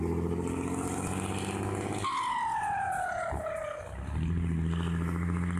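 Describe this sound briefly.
Mercedes-Benz 1933 truck's turbo-diesel engine pulling hard, its pitch climbing and dropping back again and again. After each drop the turbo gives a falling whistle and the exhaust crackles.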